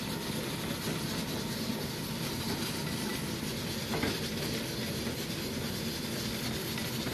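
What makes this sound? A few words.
frying food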